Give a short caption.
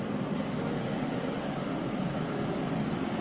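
Steady rushing hum of kitchen equipment.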